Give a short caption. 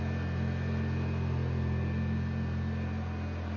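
1960 Hoover Convertible Model 31 upright vacuum cleaner running steadily.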